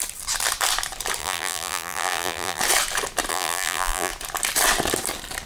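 Foil wrapper of a hockey trading-card pack being torn open and crinkled by hand: an irregular run of crackles, the sharpest about four and a half seconds in.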